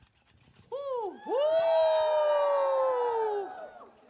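Several women's voices cheering together: a short whoop about a second in, then one long shared 'woo' that slowly falls in pitch and fades just before the end.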